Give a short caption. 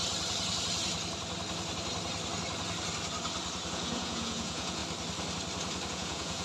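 Engine of a homemade cart-mounted log saw running steadily while the saw cuts through a log with a rasping hiss.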